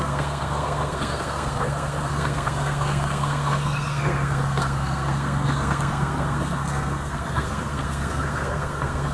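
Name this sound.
diesel engine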